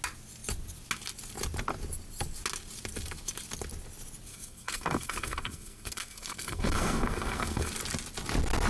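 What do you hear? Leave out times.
Dried hearts of BSN gym chalk being crushed, cracking and crumbling. Sharp snaps come throughout.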